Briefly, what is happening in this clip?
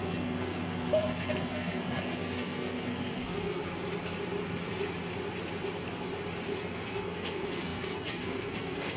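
PVC wire extrusion line running steadily as 2-core aluminium wire is insulated.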